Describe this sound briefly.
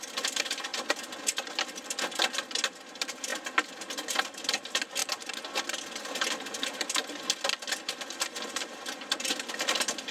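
Rain and hail pelting the car's roof and windshield in a dense, rapid, unbroken clatter, heard from inside the vehicle in a supercell's core.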